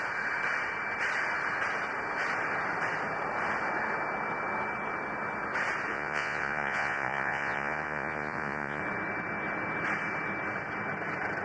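Diesel locomotives hauling a freight train approach and pass, their engines running, over a continuous loud hiss of steam from a standing steam locomotive.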